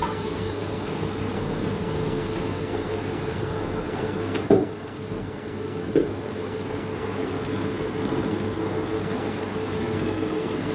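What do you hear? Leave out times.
N-gauge model train (KATO 221 series electric multiple unit) running on the track: a steady whirring hiss of motor and wheels with a faint steady tone, broken by a handful of sharp clicks.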